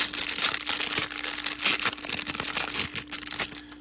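Clear plastic wrapper of a trading-card pack crinkling and crackling as it is torn open and pulled off the stack of cards; the crackling stops just before the end.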